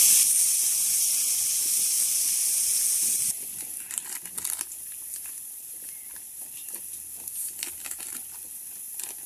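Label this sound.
boiling wok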